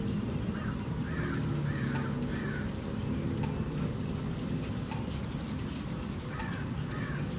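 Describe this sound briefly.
Hummingbirds at a nectar feeder.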